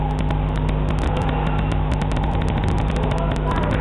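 A steady low hum with frequent, irregular crackling clicks over it.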